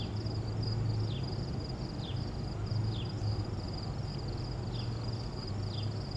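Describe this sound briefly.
Crickets chirping in a steady, fast-pulsing high trill.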